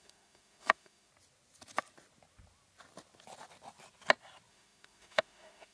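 Kitchen knife cutting onion and then a red bell pepper on a plastic cutting board: a few sharp knocks as the blade hits the board, with softer slicing ticks in between.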